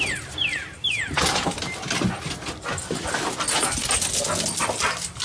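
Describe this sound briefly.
A dog whining.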